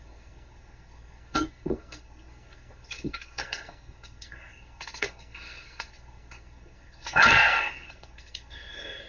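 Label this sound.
burp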